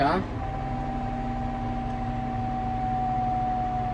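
John Deere 6135M tractor engine heard from inside the cab, running steadily at about 1900 rpm with the hand throttle pushed fully forward, held at that preset speed. A steady low hum is joined by a steady higher whine about half a second in.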